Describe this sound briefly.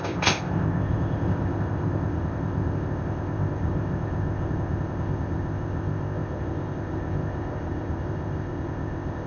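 Diesel railcar idling at a standstill, heard from inside the driver's cab.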